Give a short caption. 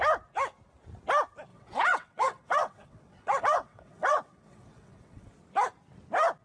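Corgi barking about a dozen times in short, sharp barks at uneven intervals, some in quick pairs.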